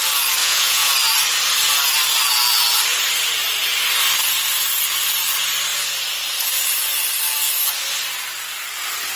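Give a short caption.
Electric angle grinder with a flap disc grinding the edge of a steel flat bar, a steady loud grinding with the motor's whine rising and falling as pressure on the work changes, rounding off the bar's corner.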